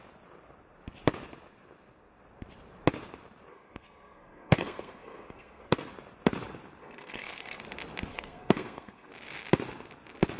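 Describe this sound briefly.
A 64-shot, 30 mm angled garden fireworks cake firing shot after shot.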